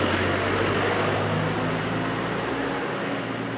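Steady street-traffic noise with a low engine hum underneath. The deepest rumble drops away a little after two and a half seconds in.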